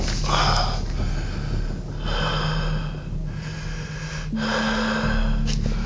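A person breathing heavily close to the microphone, a breath roughly every two seconds, over a steady low hum, with one sharp click near the end.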